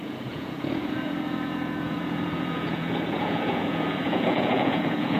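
An engine running steadily with a hum that grows louder about a second in and keeps rising.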